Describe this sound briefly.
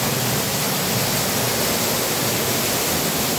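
Waterfall pouring and splashing down onto rock and into its pool.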